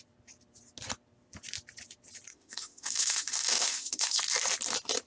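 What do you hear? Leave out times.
Foil wrapper of a trading card pack being torn open by hand.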